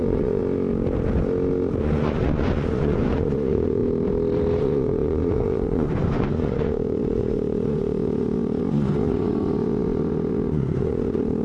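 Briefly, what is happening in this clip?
Motorcycle engine running at road speed, heard from on the bike over a steady low rumble of wind and road noise. Several times the engine note breaks and settles at a new pitch as the throttle changes.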